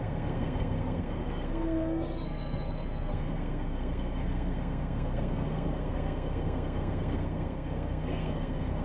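Steady drone of an articulated city bus's engine and drivetrain while under way, heard inside the passenger cabin.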